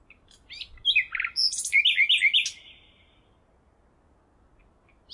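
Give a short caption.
Birds chirping.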